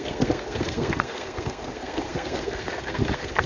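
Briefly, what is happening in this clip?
Mountain bike tyres rolling over a loose gravel road: a continuous gritty crunching with scattered small pops and clicks of stones, over a low rumble.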